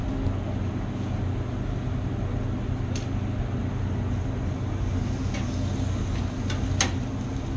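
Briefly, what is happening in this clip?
Steady low hum of a kitchen extraction hood fan over a grill, with a few sharp clicks of metal tongs against the grill and plate.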